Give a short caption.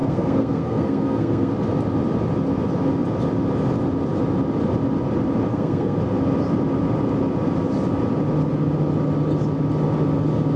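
Cabin noise of an Airbus A320-214 climbing out after take-off: the CFM56 turbofans and the airflow give a loud, steady roar with a constant hum and a higher drone.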